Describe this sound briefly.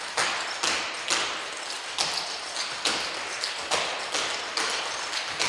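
Rapid rhythmic footwork: several dancers' shoes tapping and stamping on a wooden stage floor, in quick runs of sharp taps with heavier stamps among them, for percussive dance performed as a group.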